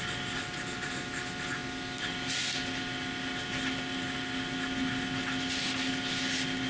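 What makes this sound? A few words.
fountain pen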